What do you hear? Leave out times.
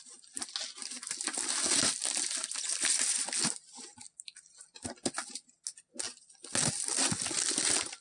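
A cardboard shipping box being torn open by hand, with crinkling of its packing, in irregular bouts of tearing and rustling.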